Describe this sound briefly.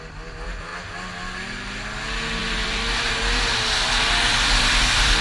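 Vehicle engine heard from an onboard camera, revving up and down.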